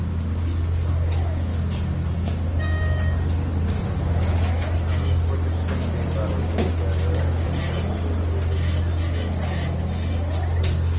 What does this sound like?
Sound mixed for the podcast Made Up Talk show.